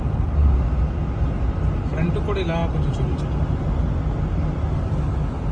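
Steady road noise inside a car moving at highway speed, mostly a low rumble. A brief voice is heard about two seconds in.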